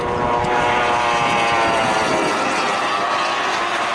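Racing tunnel boat's outboard engine running at high revs as it passes close by, a loud, steady buzzing note.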